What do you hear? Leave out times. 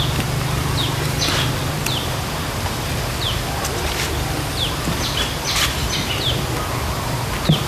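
Birds calling over the outdoor background.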